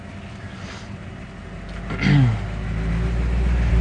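The 352 cubic-inch V8 of a 1958 Ford Fairlane 500, heard from inside the cabin, idling quietly and then pulling away. Its low rumble builds over the second half as the car starts moving.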